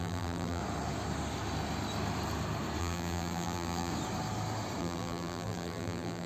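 Concrete mixer truck driving along a road: steady engine and tyre noise with surrounding traffic.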